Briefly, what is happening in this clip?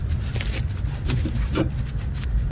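Rustling and crackling of dry leaves and vines as weeds are pulled by hand and trodden underfoot: a run of soft, irregular clicks over a low steady rumble.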